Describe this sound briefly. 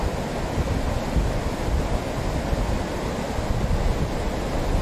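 Lidder River's shallow rapids rushing steadily over rocks and gravel, with a constant noise of churning water.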